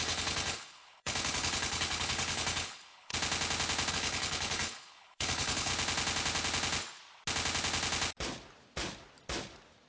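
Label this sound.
machine gun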